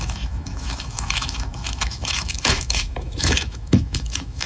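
Game cards being handled and flipped through: faint rustling with a few sharp clicks, the loudest about two and a half seconds in.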